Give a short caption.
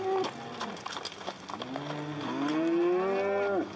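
A herd of cattle on a drive mooing.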